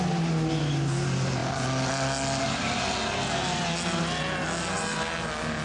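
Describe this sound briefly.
Race car engine running hard as the car goes past.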